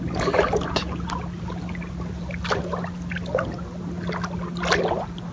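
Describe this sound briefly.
Small waves splashing and slapping irregularly against an inflatable rubber dinghy, with a steady low hum underneath.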